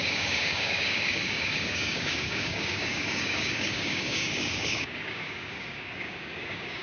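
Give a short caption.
Freight train locomotive sounding its multi-chime air horn in several blasts for a grade crossing.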